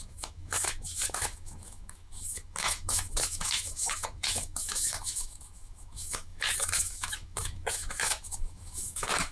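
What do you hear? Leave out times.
A deck of oracle cards being hand-shuffled: quick runs of cards slapping and rustling against each other, in bursts with short pauses between.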